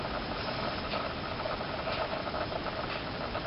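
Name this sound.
ticking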